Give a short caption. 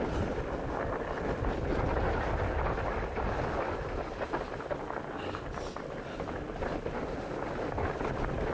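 Mountain bike riding noise: wind buffeting the microphone, with the tyres rolling over the dirt and snow trail and the bike rattling over bumps.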